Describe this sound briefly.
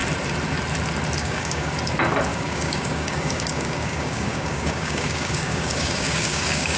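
Food frying in hot oil.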